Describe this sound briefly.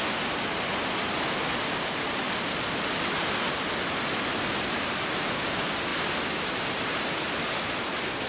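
Floodwater of the South Esk River rushing over rocks and rapids: a loud, steady rush of churning white water, the river swollen and in flood.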